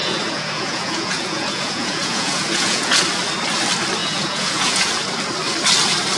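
Steady outdoor background hiss, with two brief, sharp, high-pitched crackles about two and a half and five and a half seconds in.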